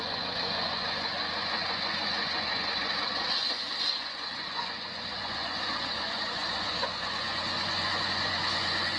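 IFA truck's diesel engine running steadily as it wades through a flooded river, with a constant rush of water around it.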